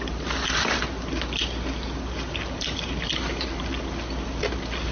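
Mouth sounds of people eating a burger and onion rings: quiet chewing with a few short, crunchy bites and smacks, the loudest about a second in.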